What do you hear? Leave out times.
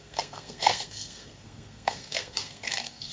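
Small scissors snipping a row of cuts into folded green paper.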